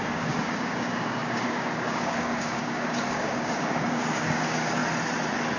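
Heavy vehicle engine running steadily at a constant speed, a low even hum with faint irregular clicks over it.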